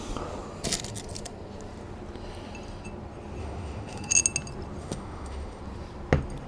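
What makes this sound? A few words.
metal parts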